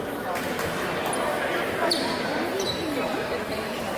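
Sounds of a basketball game in a gym: a basketball bouncing on the hardwood floor and sneakers squeaking, with a sharp squeak about two seconds in. The voices of players and spectators carry on underneath.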